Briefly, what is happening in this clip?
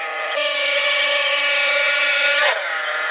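Woodland Mills HM126 portable band sawmill running through a cedar log: the saw head's small gas engine and band blade make a loud, steady whine.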